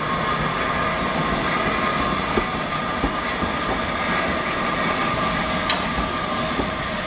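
Passenger coaches of a departing steam train rolling past close by. The wheels click now and then over rail joints over a steady rumble, with a steady thin squeal from the wheels on the rails.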